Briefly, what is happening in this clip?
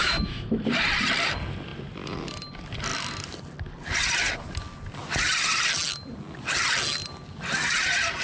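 Spinning reel cranked in repeated, uneven bursts while a hooked striped bass is reeled in under load.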